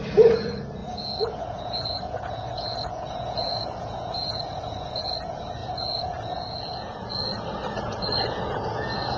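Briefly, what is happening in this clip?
Night-time woods ambience.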